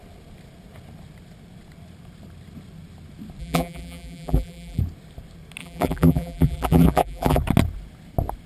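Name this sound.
river water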